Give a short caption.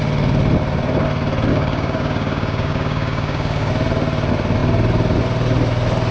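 212cc Predator single-cylinder engine on a Mudskipper longtail mud motor, running steadily at one pitch as it drives the canoe.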